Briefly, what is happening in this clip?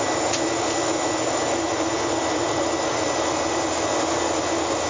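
Steady cabin noise of a Boeing 737-800 climbing after take-off: rushing air and the drone of its CFM56 jet engines, heard from inside the first-class cabin, with a steady low hum running under it.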